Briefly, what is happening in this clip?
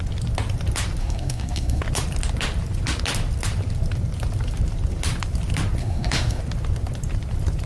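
Wood fire in a fireplace crackling.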